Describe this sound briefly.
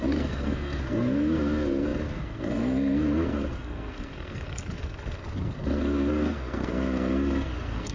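Two-stroke dirt bike engine revving up and down over and over.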